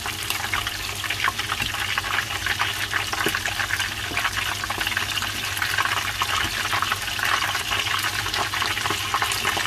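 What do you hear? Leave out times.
Tempura-battered prawns and squid deep-frying in hot oil: a dense, steady sizzle full of small crackles and pops, slowly getting louder.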